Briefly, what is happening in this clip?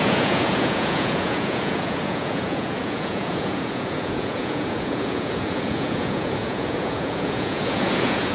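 Heavy storm surf crashing against a rocky shore and a concrete breakwater.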